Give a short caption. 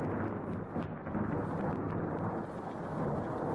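Thunder.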